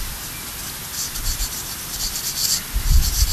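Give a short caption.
Pencil lead scratching on paper in short strokes while sketching and shading, faint.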